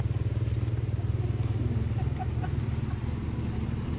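Small engine running steadily with a fast, even putter.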